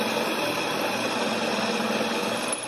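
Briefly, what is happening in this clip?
Drill press running, its twist drill boring down into a stack of steel plates and throwing off curled steel chips.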